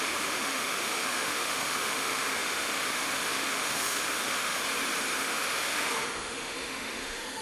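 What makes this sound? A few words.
hot air station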